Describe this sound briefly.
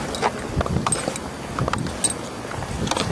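Handling noise from a camcorder held close against clothing: irregular clicks, knocks and rustling as it is carried and moved.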